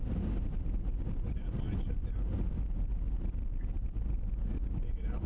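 A motor vehicle driving: a steady, loud, low engine and road rumble, with faint voices underneath.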